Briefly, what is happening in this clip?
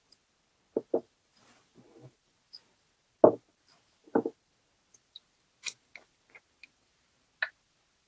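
Scattered light knocks and clicks of small objects being handled and set down on a table while communion elements are readied, a dozen or so brief sounds with dead silence between them.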